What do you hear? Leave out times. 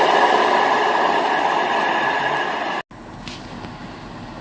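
Coaches of a passing train rushing by on the through line, the noise fading steadily as the train draws away.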